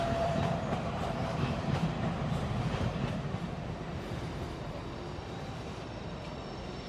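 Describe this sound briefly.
A DART Red Line light rail train running past close by. Its noise.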